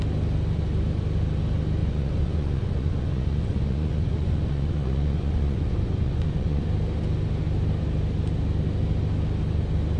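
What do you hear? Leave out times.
Volvo B5LH hybrid double-decker bus's diesel engine idling steadily while the bus stands still, heard from inside the upper deck as a low, even hum.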